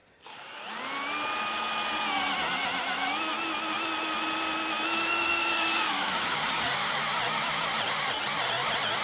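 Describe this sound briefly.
Hilti SFE 2-A12 12 V cordless drill driver boring into a timber beam with a 22 mm auger bit.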